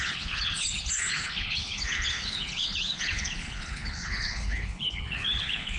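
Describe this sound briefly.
Several songbirds singing at once, a dense chorus of varied chirping phrases.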